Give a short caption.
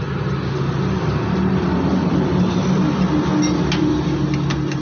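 A steady low mechanical hum, like an engine running.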